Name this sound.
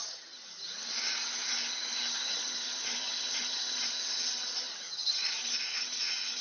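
band file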